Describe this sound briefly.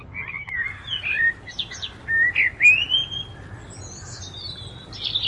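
A run of different animal calls. It opens with deep, repeated owl hoots.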